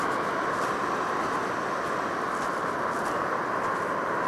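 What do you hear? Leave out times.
Steady, even roar of ocean surf breaking along a sandy beach.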